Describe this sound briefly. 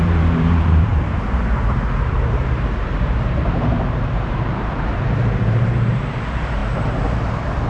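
City street traffic noise: motor vehicles passing with a steady low rumble.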